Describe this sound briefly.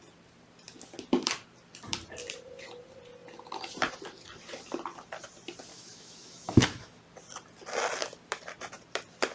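Kittens scrabbling and moving about: irregular scratchy rustles, scrapes and clicks, in uneven flurries.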